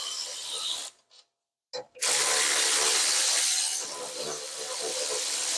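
Cordless electric ratchet with an 18 mm socket spinning out the rear brake caliper bracket bolts, in two runs: the first stops about a second in, the second starts about two seconds in and runs on to the end.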